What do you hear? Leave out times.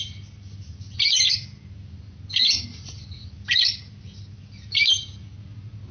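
Masked lovebird calling.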